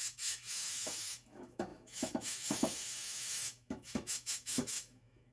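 Spray cleaner hissing in bursts as a disassembled nitro engine is sprayed clean: a few short spurts, two longer sprays of about a second each, then a quick run of short spurts before it stops about four and a half seconds in.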